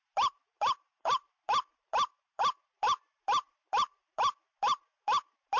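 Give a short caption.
White-breasted waterhen (ruak-ruak) lure call.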